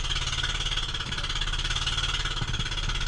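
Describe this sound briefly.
Motorized outrigger boat's engine running steadily while the boat is under way.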